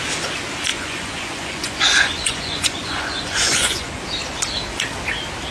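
Close-up eating sounds from biting and sucking raw fruit pulp. Two short noisy slurps come at about two and three and a half seconds in, among scattered sharp clicks of the mouth and teeth.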